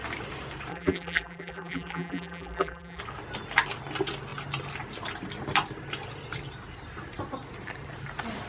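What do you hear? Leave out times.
Goats biting into and chewing crisp green vegetable slices taken from the hand: a run of short, wet crunches and clicks.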